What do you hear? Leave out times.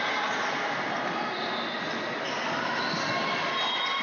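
Reverberant gymnasium din during volleyball play.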